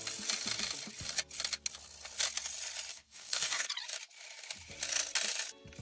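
A hand-held abrasive block scraping back and forth in quick strokes along the edges of a freshly jigsaw-cut handle slot in a white wardrobe board, smoothing the rough cut. The strokes stop near the end.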